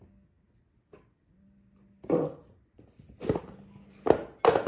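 Cardboard phone boxes being pushed and knocked about on a table: a short rustle and knock a little over two seconds in, then three more, the last two close together near the end.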